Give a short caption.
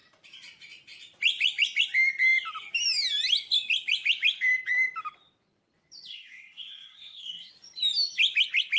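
Oriental magpie-robin (kacer) singing in long, varied phrases of quick whistled glides and rapid rolling trills, with short pauses between phrases.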